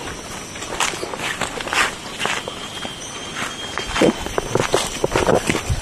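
Footsteps walking over dry leaf litter and forest ground: irregular crunching steps that come thicker and louder in the second half.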